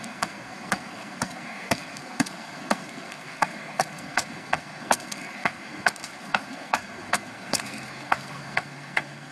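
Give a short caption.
Axe chopping into a wooden stave to hew it flat into an axe handle blank.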